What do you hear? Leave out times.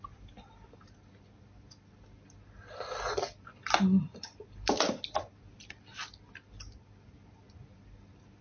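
A person chewing and biting into fried chicken close to the microphone: wet mouth sounds and small clicks.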